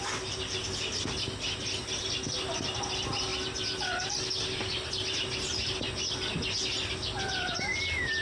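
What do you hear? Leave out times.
Young kittens mewing in short, high squeaks, again and again, as they nurse on their mother cat.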